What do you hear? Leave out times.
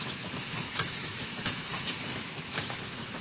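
Train running on the rails: a steady rumble with irregular sharp clicks and clacks from the wheels.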